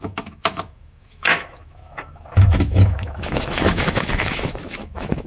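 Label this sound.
drill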